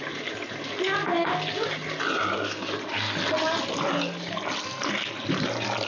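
A wooden spatula stirring a thick pot of chili with kidney beans and tomato, making uneven wet sloshing stirring sounds.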